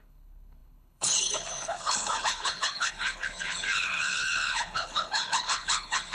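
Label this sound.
voice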